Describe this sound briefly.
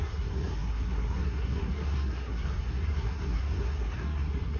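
Live harsh noise from a tabletop rig of effects pedals and a mixer: a loud, unbroken wall of distorted noise, heaviest in a deep low rumble, holding steady without pauses.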